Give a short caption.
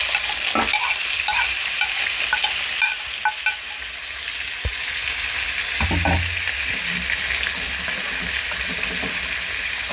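Diced potatoes sizzling steadily in oil in a frying pan, with a spoon scraping and clicking against the pan as they are stirred.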